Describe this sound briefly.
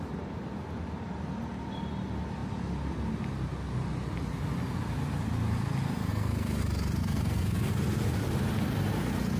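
City street traffic: cars passing on the road.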